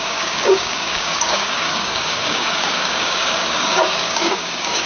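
Pumpkin shoots and leaves sizzling in hot oil in a stainless steel wok as they are stir-fried, the freshly added leaves hissing steadily. A few light clicks of wooden chopsticks come as the greens are tossed.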